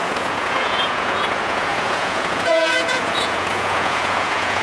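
Steady road traffic noise from a busy flyover, with a short horn toot about halfway through.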